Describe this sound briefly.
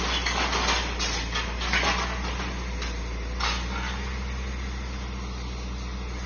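Diesel truck engine running steadily to power a truck-mounted crane, with metal clanks and rattles as its orange-peel grab closes on and lifts steel scrap frames.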